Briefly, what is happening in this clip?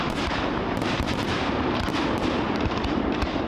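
Fireworks display.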